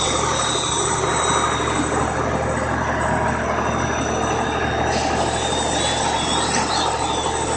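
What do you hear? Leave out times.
Turnigy Talon quadcopter's four 1650KV brushless motors spinning 8x4.5 propellers in a low hover, a steady buzz with a high whine.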